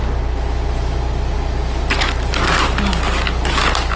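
Chunky potting mix of pine bark chips and LECA clay balls being scooped and turned over by hand and plastic scoop in a plastic tray: a dry rustling crunch that picks up about two seconds in, with a sharp click near the end, over a steady low hum.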